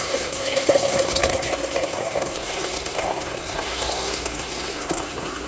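Water pouring in a steady stream from a plastic pitcher into a quart-size glass mason jar, the note of the filling jar rising slowly as the water level climbs.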